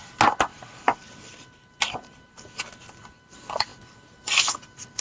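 Pages of a hardcover picture book being handled and turned: soft paper rustles and a few light taps and clicks, the sharpest just under half a second in.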